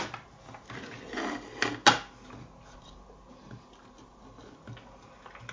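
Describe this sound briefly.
Plastic speaker housing parts handled on a cutting mat.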